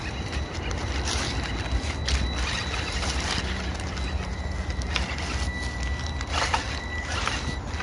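Small electric 1/18-scale RC crawler truck driving over wet fallen leaves: crackling leaf rustle under its tyres over a steady low rumble. A faint high motor whine grows a little stronger about four and a half seconds in.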